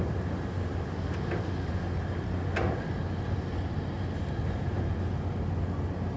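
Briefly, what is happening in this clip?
Ships' engines running with a steady low drone as a tug works at a destroyer's bow, with a few sharp knocks.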